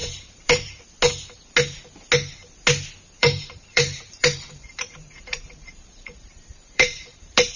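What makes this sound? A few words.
hammer and chisel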